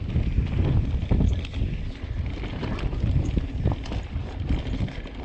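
2018 Rocky Mountain Altitude C50 mountain bike riding fast down a dry dirt singletrack: wind buffeting the camera microphone and the tyres rumbling over the ground, with steady quick clicks and rattles from the bike as it hits bumps.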